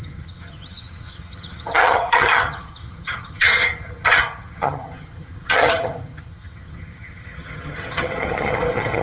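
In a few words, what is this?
sawmill head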